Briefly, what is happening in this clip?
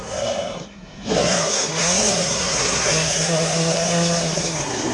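ImpulseRC Helix ZX6 racing quadcopter's brushless motors and propellers whining, the pitch rising and falling with the throttle.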